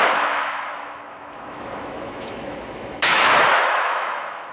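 Handgun shots in an indoor shooting range: the echo of one shot dying away, then another sharp shot about three seconds in, ringing out for over a second in the enclosed range.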